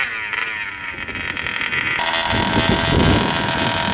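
RCMAX 80cc two-stroke gas engine of an RC monster truck: a brief swing in engine pitch at the start, then from about two seconds in a steady idle with wind buffeting the microphone.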